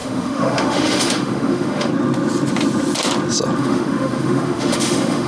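Activa pellet smoker running with a steady low hum, with two sharp clacks a little over two and a half seconds in. The sound cuts off suddenly near the end.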